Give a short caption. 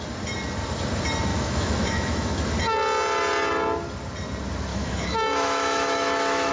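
Norfolk Southern diesel freight locomotives passing close by. The horn sounds.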